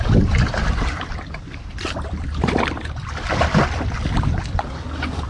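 Seawater splashing and sloshing as a swimmer moves and duck-dives, with the biggest splashes about half a second in and around two and a half and three and a half seconds in, over a steady low wind rumble on the microphone.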